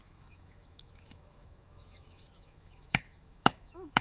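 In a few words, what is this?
chopping blows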